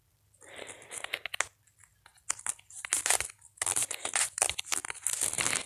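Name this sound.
rustling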